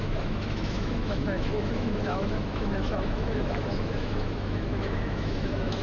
stuttgart, indoor market hall
inside the traditional stuttgart market hall - a walk thru the location
soundmap d - social ambiences and topographic field recordings
20 June 2010, 14:28